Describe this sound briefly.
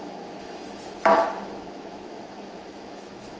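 Knife cutting limes on a wooden cutting board.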